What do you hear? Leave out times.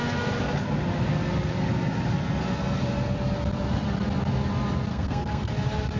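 Car engine pulling steadily under power, loud.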